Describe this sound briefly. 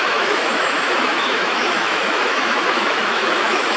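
Steady rushing of flowing stream water, an even hiss with no breaks, with faint high chirps scattered over it.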